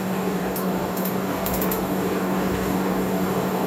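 A few faint, scattered clicks from a computer mouse and keyboard in use, over a steady low hum and hiss.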